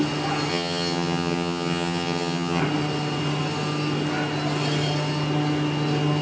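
CNC foam cutting machine running while its head cuts a block of PE foam: a steady hum with a constant tone.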